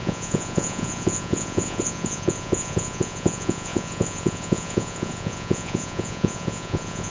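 Soft, even patting on the back of a reborn baby doll held up for burping, about three pats a second, over a faint steady hum.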